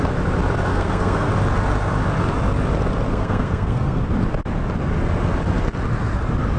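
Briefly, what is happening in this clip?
Honda SH125i scooter's single-cylinder engine running while riding through city traffic, with a steady heavy rumble of wind on the microphone and surrounding car traffic.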